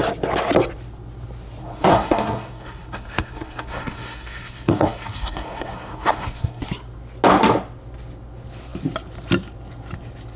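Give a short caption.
Hands handling a trading-card box, its lid and hard plastic graded-card slabs: scattered clicks, taps and short rustles.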